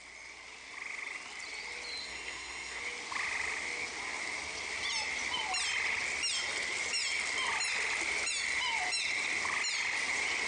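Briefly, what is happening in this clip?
Outdoor frog chorus fading in from silence: frogs croaking over a steady high-pitched drone.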